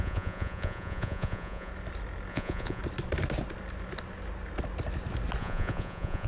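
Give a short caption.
Typing on a computer keyboard: irregular key presses.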